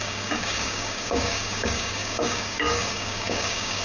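Wooden spatula stirring chicken pieces in spicy tomato masala in a metal pan: several short knocks and scrapes of the spatula against the pan over a steady sizzle of frying. The loudest knock comes a little under three seconds in.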